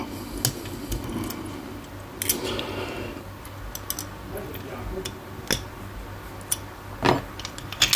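Small metallic clicks of a hook pick and tension tool working the pins inside a Master Lock shutter padlock, then two louder sharp metal clacks close together near the end as the lock is handled.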